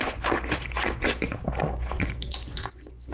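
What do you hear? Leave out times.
Chewing of crispy fried corn dogs in cheddar cheese sauce, heard close up: a dense, steady crunching of the breaded batter.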